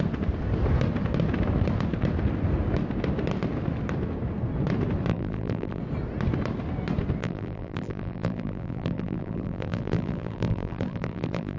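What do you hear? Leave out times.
Aerial firework shells bursting in a rapid barrage.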